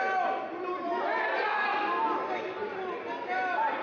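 Spectators and team members in a gym talking and calling out over one another, several voices at once, with the echo of a large hall.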